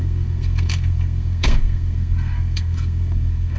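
Turbocharged VW Golf Mk4 R32's VR6 engine idling steadily, heard from inside the cabin, with the passenger door slammed shut about one and a half seconds in and a few small clicks around it.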